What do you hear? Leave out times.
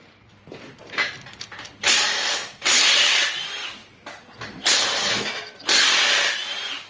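Workshop tool work on a metal throttle body. First come light metallic clicks and taps.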